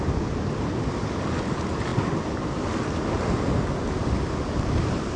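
Ocean surf washing and breaking over shore rocks, a steady rush of water.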